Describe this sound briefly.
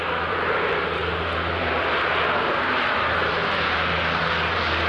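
Lockheed L-188 Electra's four Allison 501 turboprop engines at climb power just after takeoff as the airliner passes overhead.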